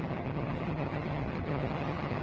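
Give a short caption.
Steady road noise inside a car moving at highway speed: tyre roar and engine, with wind buffeting the microphone.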